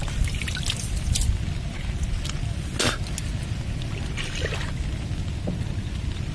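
Water dripping and trickling off a fishing net as it is pulled up out of the water by hand, with small splashes and ticks. A single sharp click a little over two and a half seconds in is the loudest sound.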